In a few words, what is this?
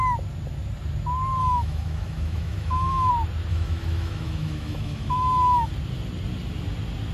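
baby monkey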